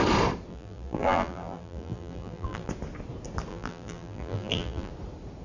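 A man's two sharp breaths, about a second and a second in, followed by small mouth clicks as he holds back tears.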